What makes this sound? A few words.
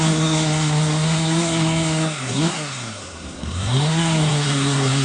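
chainsaw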